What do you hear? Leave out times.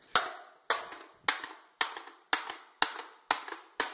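Hammer blows on the plastic casing of an Xbox 360 power supply brick lying on a tiled floor.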